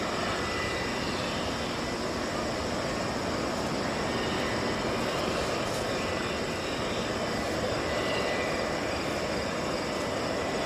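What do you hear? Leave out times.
Boeing 787-9 airliner's jet engines running steadily at a distance while the jet moves on the ground, an even rushing noise that neither builds nor fades.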